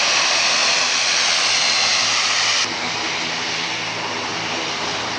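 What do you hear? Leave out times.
Airbus C295 turboprop's twin Pratt & Whitney PW127 engines and propellers running as the aircraft taxis: a steady hum of several even tones under a loud hiss.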